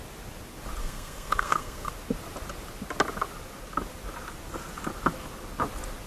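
Scattered clicks, knocks and rustling as hunting gear is handled in the back of a car, several sharp knocks a second between about one and a half and five and a half seconds in.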